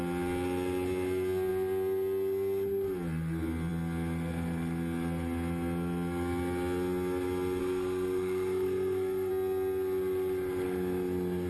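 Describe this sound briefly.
2008 Kawasaki Ninja 250R's parallel-twin engine running hard at high revs, heard on board with wind rush.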